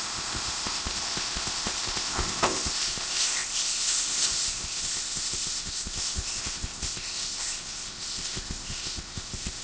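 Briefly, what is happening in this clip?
Beef burger patty sizzling in a thin carbon-steel non-stick frying pan with no added oil.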